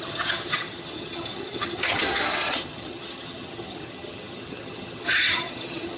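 A recorded duck quack played through the phone's speaker by Google's augmented-reality mallard about two seconds in, then the phone camera's shutter sound about five seconds in, over a steady low hum.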